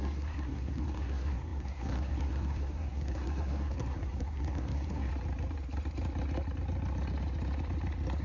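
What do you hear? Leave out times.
Supercharged scrap car engine running steadily at an even speed with a deep, constant drone.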